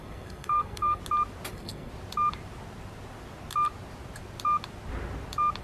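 A touchscreen mobile phone's key-tone beeps as a stylus taps through its menus. There are seven short, identical beeps, each just after a faint tap of the stylus on the screen: three in quick succession about half a second in, then four more spaced about a second apart.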